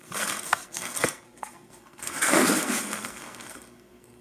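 Plastic food storage canisters and packaging being handled: a few sharp plastic clicks about half a second in, then a longer rustle about two and a half seconds in that fades away.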